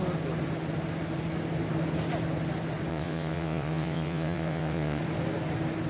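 A motor running steadily: a constant low hum that holds one pitch throughout, over a faint noise haze.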